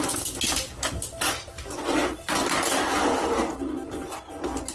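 Magformers plastic magnetic tiles clicking as they snap together and are set down on a table: a run of irregular sharp clicks that thins out near the end.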